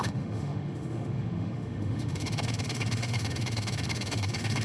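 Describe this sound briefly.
Green abrasive scouring pad rubbed against the metal parts of an old blow torch, in spells of quick back-and-forth scrubbing strokes with short pauses between them. A steady low hum runs underneath.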